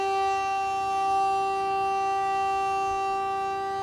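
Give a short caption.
Federal Signal Model 2 outdoor warning siren sounding its steady full-alert tone.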